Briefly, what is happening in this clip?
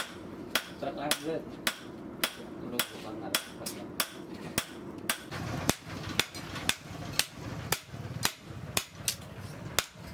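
Hand hammer striking a red-hot steel blade, cut from a tractor plough disc, on a steel post anvil.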